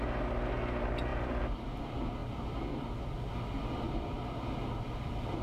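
Cuisinart Complete Chef cooking food processor's motor running at its lowest speed with a steady hum, churning a cheese dip. Less than two seconds in, the motor stops as its intermittent stir cycle pauses, leaving a steady, duller background whir.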